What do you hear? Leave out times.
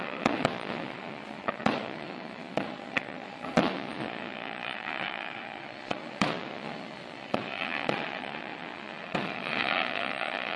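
Fireworks display going off.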